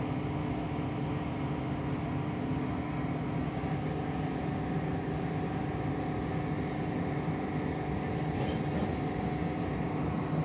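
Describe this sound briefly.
ER9M electric commuter train running past, a steady hum with several held tones over rolling wheel noise. A few sharp clacks sound.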